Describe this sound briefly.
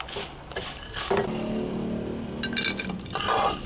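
A spatula scraping and knocking against a wok as crickets are stir-fried in a thick dark sauce, over a sizzle. Frequent clacks run throughout.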